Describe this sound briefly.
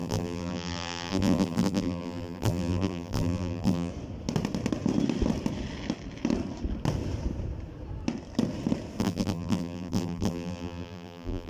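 Aerial fireworks display: shells bursting in a rapid, irregular string of sharp bangs and crackles, dozens of them, over a steady low rumble.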